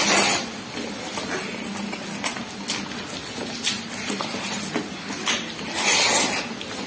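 Kitchen handling noises during food preparation: scattered light clicks and taps, with two short scraping rustles, one at the start and one about six seconds in, over a faint steady hum.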